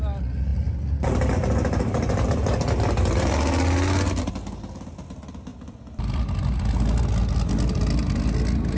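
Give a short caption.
Hot-rodded V8 drag-car engines idling and being revved in short cut-together clips, with people talking over them.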